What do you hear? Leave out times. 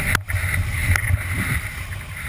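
Wind buffeting the microphone of a kitesurfer's camera as the kiteboard skims over choppy sea, with rushing water and sharp knocks now and then.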